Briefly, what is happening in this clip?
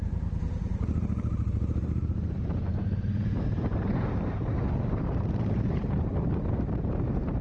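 Honda Africa Twin CRF1000L's parallel-twin engine running as the motorcycle rides through town streets, with wind rushing over the microphone.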